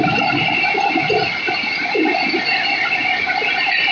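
Heavy rain falling steadily, a faint even hiss.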